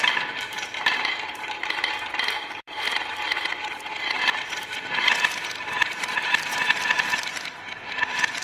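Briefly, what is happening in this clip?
Many glass marbles rolling down a wooden marble run and around a plywood spiral, a continuous clatter of clicks and clinks as they knock against the wood and each other.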